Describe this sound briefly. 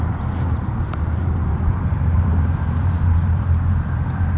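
Insects trilling steadily at one high pitch, over a constant low rumble.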